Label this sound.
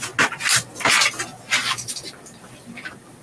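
craft knife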